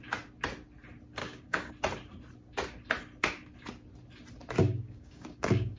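A deck of tarot cards being shuffled by hand: an irregular run of sharp card snaps, two or three a second, with a few duller knocks near the end.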